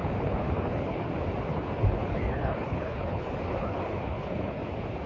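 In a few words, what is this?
ocean waves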